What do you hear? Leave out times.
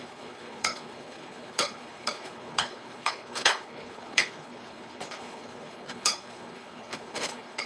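A spoon clicking against a ceramic bowl about twenty times, at an uneven pace, as rotini pasta and pieces of cheese are stirred together.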